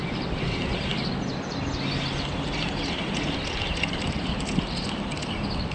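Steady low rumble of outdoor background noise, with faint bird chirps now and then.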